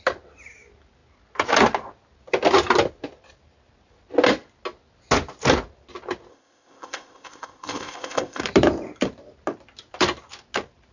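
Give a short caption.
Small plastic electrical appliances being handled and their mains cables cut away with a hand tool.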